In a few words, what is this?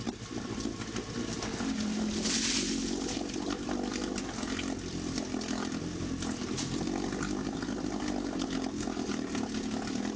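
outboard motor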